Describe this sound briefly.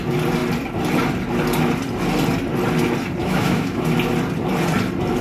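Electrolux 12 kg top-loading washing machine agitating a load of laundry in water.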